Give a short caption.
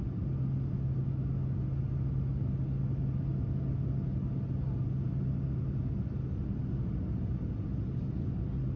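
Boeing 787-9 jet engines heard from inside the passenger cabin during the climb after takeoff: a steady, loud rumble with a constant low drone.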